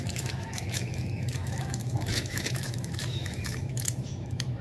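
Plastic candy-bar wrapper crinkling as it is handled, a scatter of sharp crackles.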